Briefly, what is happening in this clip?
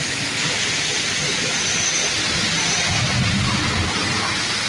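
Torrential rain pouring down in a steady hiss. It is broken by two brief low rumbles.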